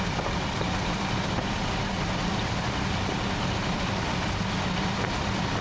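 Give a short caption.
Piper J-3 Cub's engine and propeller running steadily with rushing airflow, heard from inside the cockpit during the approach to a grass-strip landing.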